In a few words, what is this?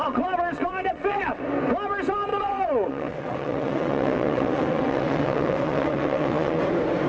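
motorcycle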